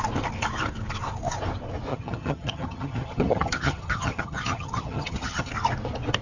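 A metal spoon scraping and scooping soft frost off the inside walls of a frosted-over freezer: a run of short, irregular scrapes.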